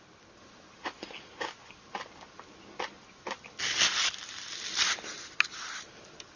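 Crunchy blue soda-flavoured crushed ice in a Glico Smile Plus Soda Float cup being worked with a metal spoon. A few light clicks and scrapes come first, then dense crunching about three and a half seconds in that lasts about two seconds.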